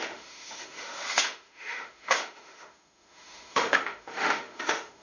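Several sharp knocks and some clatter from timber and aluminium angle being handled and set into place on a table saw's metal top and fence channel.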